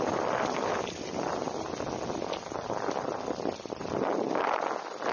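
Wind buffeting the microphone while a bicycle rattles over a rough downhill track. The rushing noise eases for a couple of seconds, then swells again near the end.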